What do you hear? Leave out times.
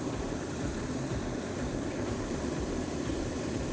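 Cotton candy machine running, its spinning head giving a steady whirring rush while floss is wound onto a stick.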